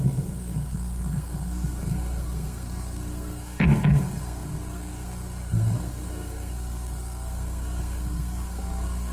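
Steady electrical mains hum from a stage band's live amplifiers, with two sharp thumps close together about three and a half seconds in and a shorter, lower thud about two seconds later.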